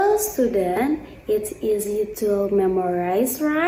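A woman speaking in a lively voice with pitch rising and falling.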